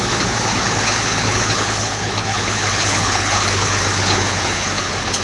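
Engine and road noise heard from inside a moving vehicle's cab: a steady low engine hum over an even rush of tyre noise.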